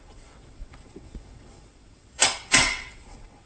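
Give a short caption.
Small hammer peening the back of an aircraft rivet to set a spring clip on a 1968 Ford Torino shift plate, against a steel block: two taps.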